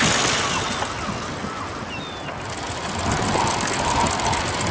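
Pedal-powered ice-cream cargo tricycle riding along: a soft rushing hiss that fades over the first couple of seconds, then a quick, even ticking of the chain and wheels from about halfway in.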